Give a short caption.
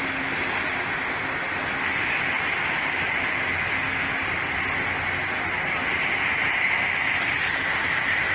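Freight cars (autoracks and tank cars) of a slow mixed freight train rolling past.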